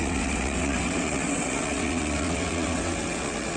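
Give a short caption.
DB Class 628 diesel multiple unit pulling out of the station, its diesel engine running under load with a steady low drone.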